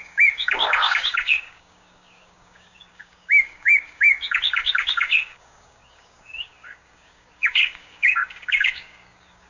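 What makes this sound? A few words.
bird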